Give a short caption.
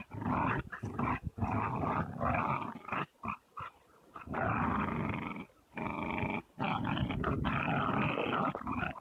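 An American Staffordshire terrier and two pit bulls growling in play as they pull against each other on a tug rope. The growls come in short bursts with brief gaps.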